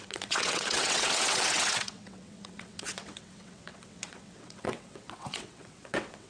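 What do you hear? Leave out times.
Clear plastic bags of Lego Technic pieces crinkling and rustling as they are handled, in repeated bursts.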